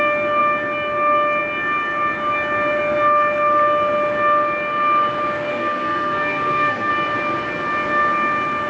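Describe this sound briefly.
Siren sounding one steady note.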